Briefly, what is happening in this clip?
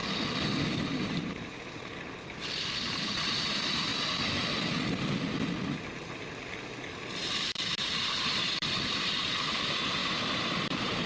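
A gouge cutting into the inside of a spinning ash bowl on a wood lathe, with a steady hissing rasp as shavings come off.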